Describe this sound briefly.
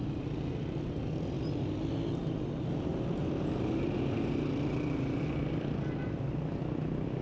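Busy city street traffic: cars, taxis and motorcycles running and passing close by, a steady dense hum of engines and tyres.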